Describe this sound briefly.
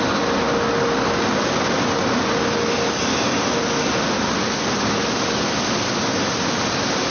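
Automatic tunnel car wash running: steady hiss of water spray and large rotating cloth brushes scrubbing a car, over a steady machinery hum.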